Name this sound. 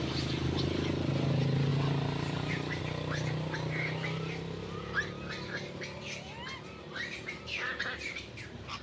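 vehicle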